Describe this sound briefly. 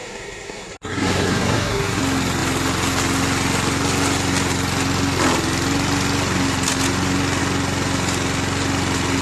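Petrol roller lawn mower engine running steadily at an even speed.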